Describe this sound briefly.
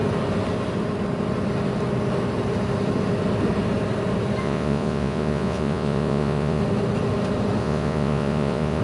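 Mercedes-Benz Citaro C2 city bus engine idling steadily.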